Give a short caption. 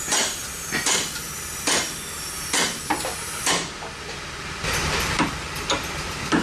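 Hand-tool work on a Fox Body Mustang's front strut mount: sharp metal taps and clanks.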